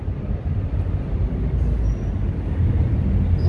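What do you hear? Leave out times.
City street traffic rumbling steadily.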